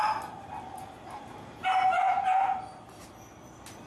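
A dog barking: one bark at the start, then three quick barks about two seconds in.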